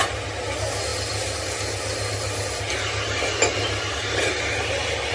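Steady low machine hum under a constant hiss, with two short sharp knocks, one just after the start and a louder one a little past halfway.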